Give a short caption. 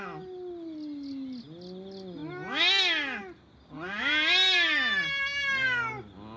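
Cats caterwauling in a face-off: long, wavering yowls that rise and fall in pitch, swelling several times into loud wails. This is the threatening yowl of rival cats squaring up before a fight.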